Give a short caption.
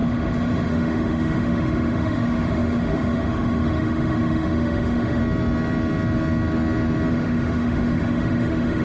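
Boeing 737-800's CFM56-7B jet engines at climb power, heard inside the cabin near the wing. The noise is steady, with several droning tones held throughout.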